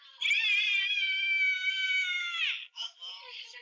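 A cat's long, high-pitched yowl that wavers at first, holds steady for about two seconds, then falls away and stops. Short voice sounds follow near the end.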